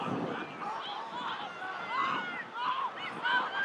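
Distant voices calling and shouting across an outdoor football field: scattered short calls with no close speaker.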